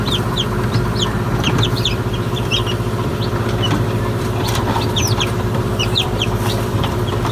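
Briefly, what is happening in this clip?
Newly hatched chicks peeping inside an egg incubator.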